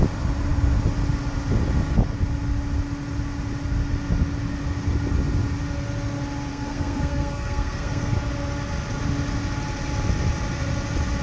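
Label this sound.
machinery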